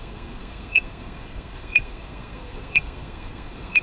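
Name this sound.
metronome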